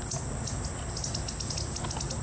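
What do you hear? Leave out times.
Indigo buntings singing in short high chirping phrases over a continuous high, rapidly pulsing insect trill, with a steady low rumble underneath.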